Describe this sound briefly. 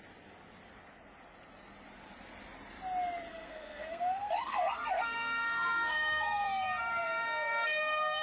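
Emergency sirens on a fire engine and police convoy.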